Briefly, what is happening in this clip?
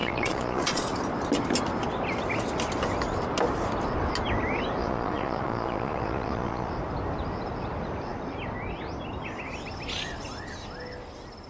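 Outdoor nature ambience: small birds chirping over a steady background hiss, with a steady high insect drone.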